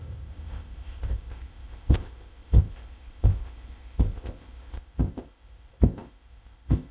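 Footsteps going up stairs: a run of heavy, evenly paced thumps about every 0.7 seconds, starting about two seconds in, after a low hum.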